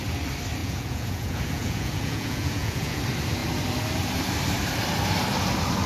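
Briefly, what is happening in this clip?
Steady rain falling.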